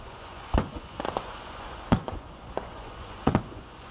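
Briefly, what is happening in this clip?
Aerial fireworks shells bursting: a string of sharp booms at uneven intervals, several of them close together, over a steady background hiss.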